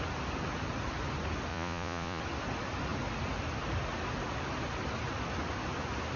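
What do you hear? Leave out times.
Steady rain falling, an even dense hiss throughout.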